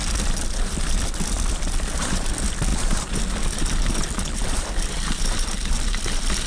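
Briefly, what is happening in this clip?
A pram rolling along a snowy path.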